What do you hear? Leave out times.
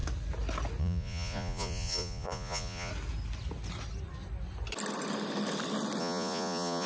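Scattered sharp clicks and knocks of hand tools on metal engine parts over a low rumble.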